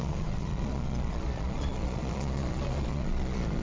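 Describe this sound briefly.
A truck's engine and road noise heard from inside the cab while driving slowly, the engine note stepping up and down a few times with throttle and gear changes. There are occasional short knocks and rattles.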